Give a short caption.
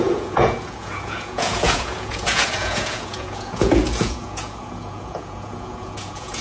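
Dishes and cutlery clinking.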